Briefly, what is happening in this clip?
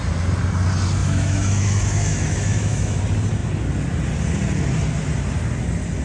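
Road traffic going by.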